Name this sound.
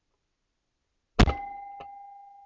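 shotgun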